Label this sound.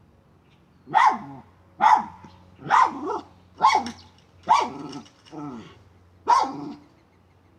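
dog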